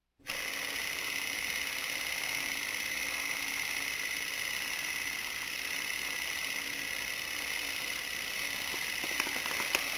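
Film projector running, a steady mechanical whirr starting about half a second in, with two sharp clicks near the end.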